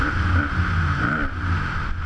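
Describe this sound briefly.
Yamaha YZ250F four-stroke single-cylinder motocross bike engine revving up and down through the gears on the track, heard from a helmet camera.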